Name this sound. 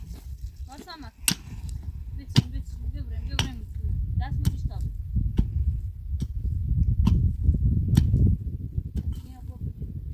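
digging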